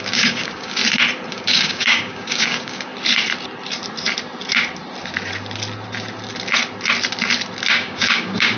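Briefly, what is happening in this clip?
Kitchen knife shredding a cabbage head on a wooden cutting board.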